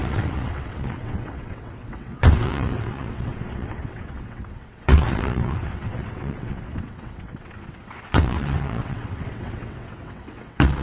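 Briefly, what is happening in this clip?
Aerial firework shells bursting.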